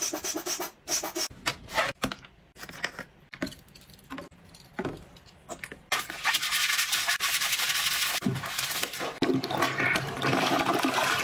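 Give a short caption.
Plastic bottles knocking and clicking as they are set down on a shelf.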